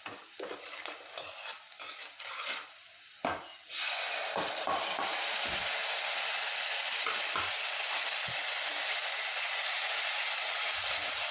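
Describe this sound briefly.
Food cooking in a pan while it is stirred, with a utensil scraping and clicking against the pan.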